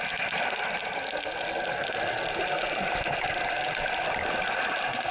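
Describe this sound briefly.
Steady motor hum heard underwater, most likely the boat's engine, with scattered clicks and crackles throughout.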